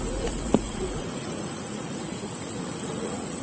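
Crickets chirring in a continuous high trill.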